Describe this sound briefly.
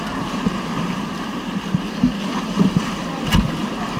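Whitewater of a river rapid rushing steadily, swelling and fading.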